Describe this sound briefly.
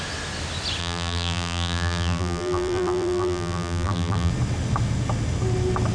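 Birds chirping in short runs of high, falling notes, two clusters of them, over a steady low outdoor rumble.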